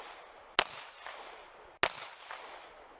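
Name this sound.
gunshot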